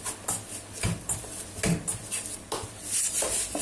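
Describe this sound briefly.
Floured hands rubbing and patting a ball of soft yeast dough in a glass bowl, smoothing it without kneading. Faint scattered rubbing and light knocks.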